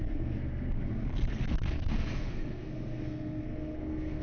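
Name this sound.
bus engine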